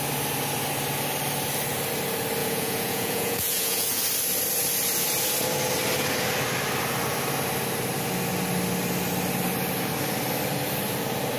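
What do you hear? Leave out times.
CNC plasma cutter's arc hissing steadily as it cuts steel plate, over a steady hum.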